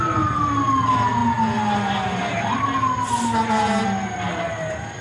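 Fire engine siren wailing: a long slow fall in pitch, a sharp rise about two and a half seconds in, then a second slow fall that dies away near the end, with a short hiss partway through.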